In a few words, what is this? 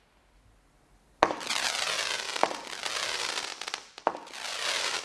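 firework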